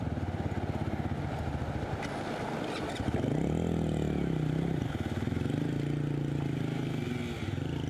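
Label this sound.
motorcycle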